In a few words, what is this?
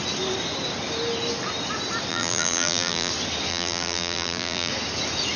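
birds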